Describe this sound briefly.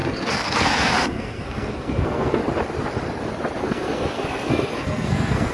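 Wind buffeting the microphone of a moving vehicle, over low road rumble.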